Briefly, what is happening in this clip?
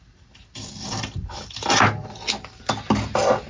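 Blue painter's tape being pulled off the roll, cut with a razor blade and pressed down by hand.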